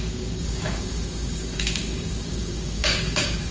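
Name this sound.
torque wrench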